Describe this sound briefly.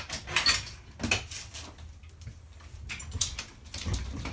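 A golden retriever pawing and scratching at a glass-paned door, the door knocking and rattling in irregular clusters of sharp hits.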